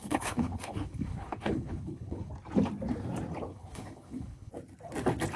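On-board sound of a small open fishing boat at sea: a steady low rumble of wind and water with irregular knocks and rubbing on deck.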